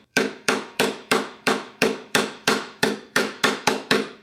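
Hammer tapping the end of a plastic pipe used as a driver to seat a new crankcase oil seal in a Kohler small engine: about a dozen even strikes, roughly three a second, each ringing briefly, stopping near the end.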